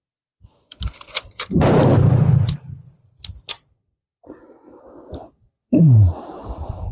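A single shot from a .45 1911 pistol about one and a half seconds in, a sharp bang that rings away over about a second, preceded by a few quick metallic clicks of the gun being handled. More clicks follow, and a duller thump comes about five and a half seconds in.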